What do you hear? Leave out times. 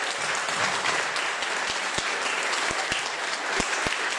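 Audience applauding steadily.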